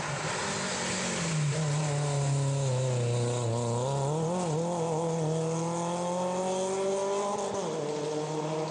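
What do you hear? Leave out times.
A rally car's engine at high revs grows louder as the car approaches on the tarmac stage.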